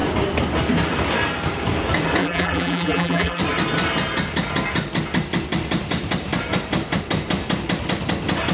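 Hydraulic breaker on a demolition excavator hammering concrete, starting about halfway through and settling into a fast, even rate of about nine blows a second, over the steady running of the excavators' diesel engines.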